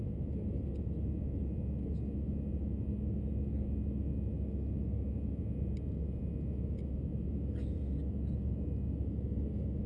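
Steady in-cabin drone of an Airbus A321-212's CFM56 turbofan engines during the climb after takeoff, a constant low rumble with a steady hum. A few faint clicks sound over it.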